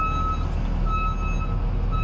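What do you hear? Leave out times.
New Holland TC5.30 combine harvester reversing.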